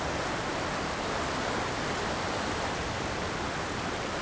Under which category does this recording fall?
Soundscapes > Urban